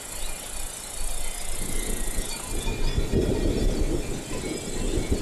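Insects chirring steadily in a grassy summer meadow, with a low noisy rumble joining in from about the middle.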